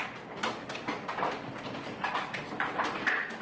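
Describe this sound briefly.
Hailstones pelting the house and patio: a dense, uneven clatter of many small impacts, with some louder hits standing out, heard from inside the house.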